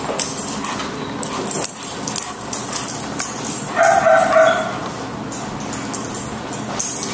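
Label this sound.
dog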